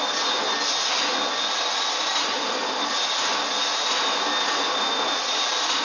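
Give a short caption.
Powr-Flite portable carpet extractor running hard as its stair wand is drawn over carpet: a steady high vacuum-motor whine over a rushing hiss that surges in a regular rhythm.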